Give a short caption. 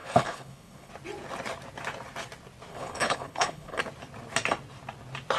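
Small hard-plastic packets and a plastic case being handled: an irregular run of clicks, taps and scratchy rustles.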